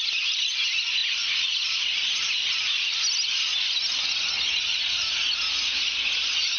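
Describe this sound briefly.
A large flock of lorikeets screeching all at once, a dense, unbroken din of shrill calls: hundreds of birds settling into the trees for their evening roost.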